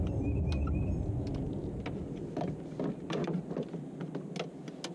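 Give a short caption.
Paddling and handling noise in a canoe along brush.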